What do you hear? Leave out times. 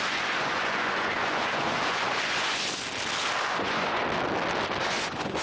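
Wind rushing over a hand-held camera's microphone while skiing downhill, mixed with skis sliding on packed snow.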